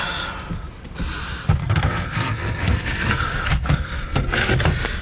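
Irregular clicks, knocks and rattles of car interior trim and console parts being handled and fitted in the cabin, with low bumps of handling noise.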